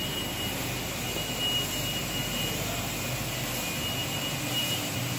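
Steady hum of a running rubber extrusion and microwave vulcanization line, with a thin high whine that drops out and returns several times.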